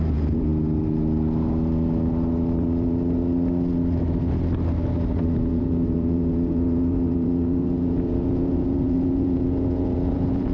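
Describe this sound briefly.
Motorcycle engine running at road speed.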